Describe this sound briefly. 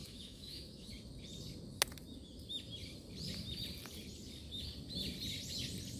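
Small birds chirping in many quick, short calls over a low, steady rumble of outdoor background noise.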